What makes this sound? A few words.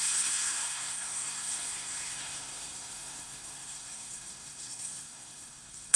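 frying pan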